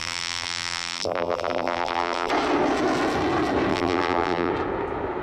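Eurofighter Typhoon's twin EJ200 turbofans: a loud, high-pitched jet whine and hiss, then about a second in a sudden change to a deep, rushing jet roar as the fighter climbs away on afterburner, easing slightly near the end.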